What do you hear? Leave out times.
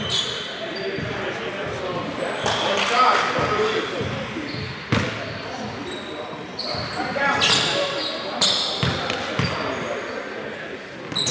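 Basketball game play on a hardwood gym court: a basketball bouncing repeatedly on the floor and short, high sneaker squeaks, with players' voices calling out in a large, echoing hall.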